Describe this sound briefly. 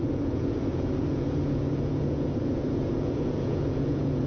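LET L-410's twin turboprop engines and propellers droning steadily in the cockpit during the descent.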